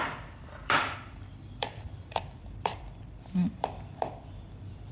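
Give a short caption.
Metal spoon tapping and scraping against a bowl while stirring cooked mung beans into sticky flattened green rice: sharp, irregular clinks and knocks.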